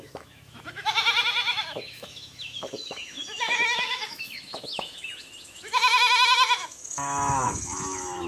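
Goat bleating: three long, wavering bleats a couple of seconds apart, then a lower call that falls in pitch near the end.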